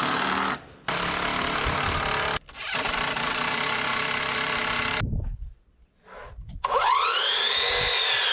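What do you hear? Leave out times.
Power tools, such as a cordless drill or driver, running in a string of short bursts that start and stop abruptly with quiet gaps between.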